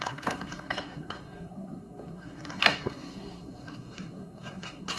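Small plastic clicks, taps and scrapes as a circuit board is worked back into a Bluetooth speaker's plastic housing, with one sharper click nearly three seconds in.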